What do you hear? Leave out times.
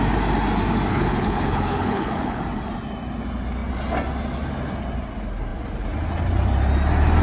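Engine of a Sinotruk Howo T7 CNG tractor unit running as the truck drives around, its deep rumble swelling and easing with the throttle.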